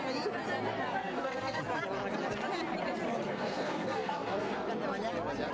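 Crowd chatter: many people talking at once close by, a steady babble of overlapping voices with no single speaker standing out.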